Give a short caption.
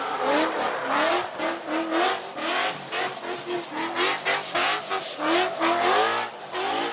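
Drift-spec Ford Mustang V8 revved hard up and down again and again while the rear tyres screech and spin in a drift.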